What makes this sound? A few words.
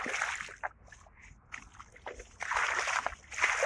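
footsteps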